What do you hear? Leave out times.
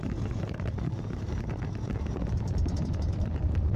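Vespa scooter engines running on the move, a steady low drone with wind buffeting the microphone.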